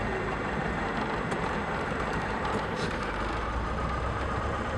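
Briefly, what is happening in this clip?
Diamond Star single-engine light aircraft heard from inside the cabin during the landing rollout and taxi.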